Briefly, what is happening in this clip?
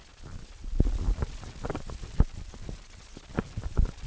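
Handling noise from a hand-held camera and footsteps on a trail: irregular knocks and crackles over a low rumble of wind on the microphone.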